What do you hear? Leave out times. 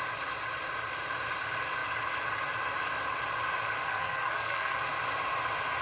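Bizon ZO56 Super combine harvester running under load as it cuts triticale, a steady machine drone with several fixed humming tones.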